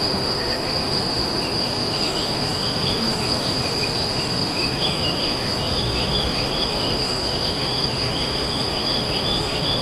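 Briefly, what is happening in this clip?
Meadow ambience.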